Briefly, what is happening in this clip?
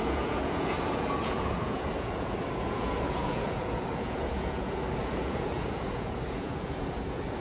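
New York City subway train running through the station with a steady running noise, its wheels squealing on the rails.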